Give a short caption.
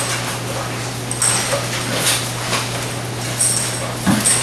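Small dogs moving about over a toy, giving a few brief whines amid scattered soft knocks and rustles, over a faint steady low hum.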